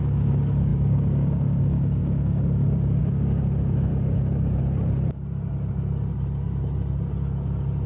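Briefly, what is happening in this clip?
Vehicle engine running steadily with a low hum, as heard while riding along.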